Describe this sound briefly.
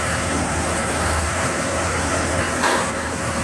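Diesel engine of a Manitowoc 14000 crawler crane running steadily.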